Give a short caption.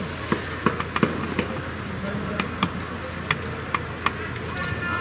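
Raindrops tapping close to the microphone.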